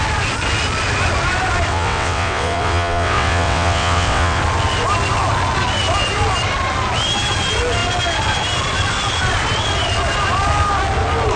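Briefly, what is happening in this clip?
Crowd in an arena shouting and calling out over a steady din, many voices overlapping, with some drawn-out high shouts.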